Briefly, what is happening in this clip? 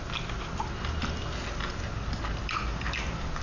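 Close-up mouth sounds of a person chewing a mouthful of rice and paneer curry eaten by hand, with wet smacks and sharp clicks scattered irregularly throughout.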